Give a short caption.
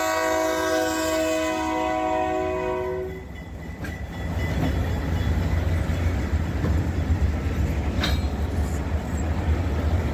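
ALCO diesel locomotive air horn sounding for the grade crossing in five blasts: two long, a short and a medium one.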